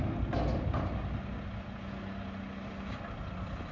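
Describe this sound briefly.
Mack front-loader garbage truck with a McNeilus body dumping a dumpster: the diesel engine runs under the hydraulics while the steel container bangs several times as it is tipped and shaken over the hopper.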